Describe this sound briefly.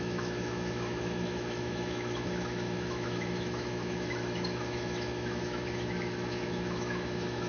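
Aquarium water bubbling and trickling from the filter and air bubbles, with a steady hum underneath.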